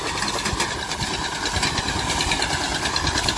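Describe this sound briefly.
Eicher 241 tractor's single-cylinder diesel engine running steadily under load, working a front-mounted reaper through standing wheat.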